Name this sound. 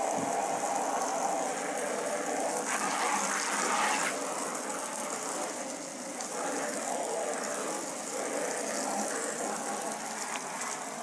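water spray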